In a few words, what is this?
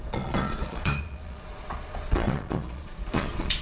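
welder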